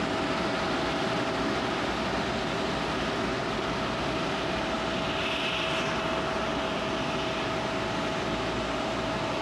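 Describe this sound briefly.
Four Engine Alliance GP7200 turbofans of a Korean Air Airbus A380-861 running steadily at taxi power as the airliner taxis: an even jet noise with one held whining tone.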